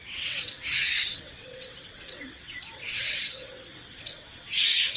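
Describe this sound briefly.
Crickets chirping in a steady, fast rhythm, faint throughout.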